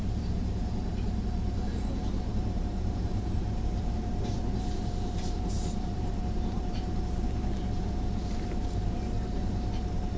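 Cabin noise inside a Neoplan city bus moving slowly: the engine's steady low rumble with a constant whine above it, and a few light rattles about halfway through.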